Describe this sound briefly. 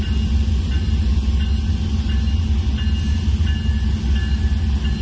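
Diesel locomotive engines rumbling.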